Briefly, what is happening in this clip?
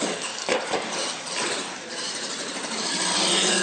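Radio-controlled monster trucks launching down the track.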